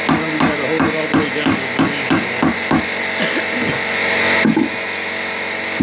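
Claw hammer driving a nail through a wooden cleat into pine boards: about eleven quick strikes, roughly three a second, stopping a little after two and a half seconds in. Two single knocks follow later.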